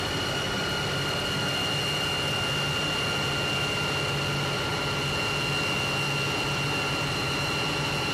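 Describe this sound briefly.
Case IH Magnum tractor's diesel engine running hard under load at around 1,800–2,000 rpm, with a steady high whine over the engine's rumble that sinks slightly in pitch as the engine speed sags.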